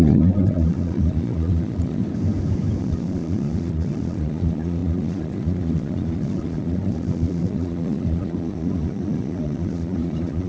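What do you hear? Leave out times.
Jet airliner's engines at takeoff power, heard inside the cabin during the takeoff roll.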